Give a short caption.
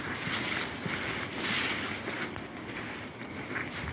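Footsteps and the rustle of dense weeds and leafy undergrowth brushing past while walking along an overgrown forest path.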